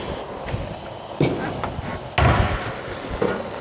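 Kitchen handling noise: two sharp knocks about a second apart, the second louder with a short ring-out after it, as cookware and utensils are set down and picked up around a steel pressure cooker.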